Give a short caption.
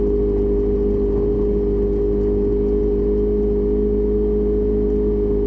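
Polaris RZR XP 1000 side-by-side engine running at a steady pitch under way.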